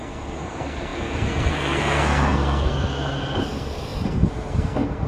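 209-series electric train moving slowly along the tracks, giving a steady running rumble that swells about one and a half seconds in, with a low steady hum under it for about two seconds.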